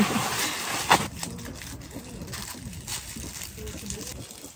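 Disposable plastic gloves crinkling as hands peel a roasted sweet potato. A loud rustle comes at the start, a sharp one about a second in, then quieter handling rustles.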